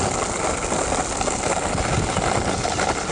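Plastic cruiser skateboard's wheels rolling over a rough dirt and gravel path: a steady, loud rumbling rattle, the ride so bumpy it jars the rider.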